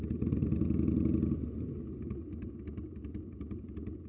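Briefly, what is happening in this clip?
Harley-Davidson V-twin motorcycle engine running at low speed on light throttle.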